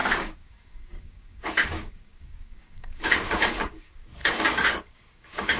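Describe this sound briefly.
Old cloth window blind being hauled up by its cord in hand-over-hand pulls.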